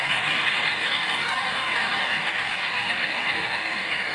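HO-scale model freight train rolling along the track: a steady mechanical whirr of the locomotive's drive and the cars' wheels on the rails.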